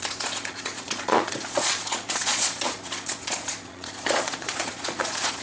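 Brown paper mailer envelope being cut and torn open by hand: paper crinkling and ripping in irregular bursts.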